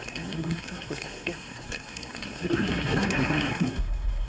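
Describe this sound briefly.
Scuba breathing heard underwater through the camera housing.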